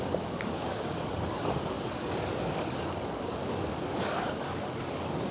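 Small sea waves washing steadily against a rocky shore: an even hiss of surf.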